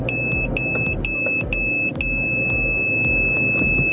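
Aftermarket reversing parking-sensor buzzer beeping about twice a second, then switching to one steady unbroken tone about two seconds in: the continuous warning for an obstacle at the closest range.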